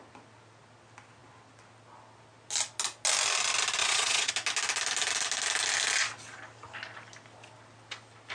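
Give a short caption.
An adhesive ScreenPad information sheet being peeled off a laptop touchpad.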